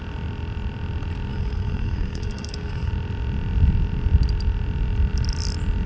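Wind rumbling on the microphone, with a few short bursts of faint high clicking in the middle.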